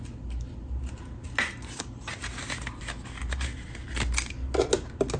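Paper cash and envelopes being handled: light rustling with small clicks, one sharp click about one and a half seconds in, and a short flurry of rustling near the end.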